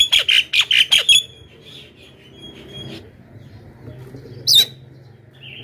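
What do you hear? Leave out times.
Javan myna screaming.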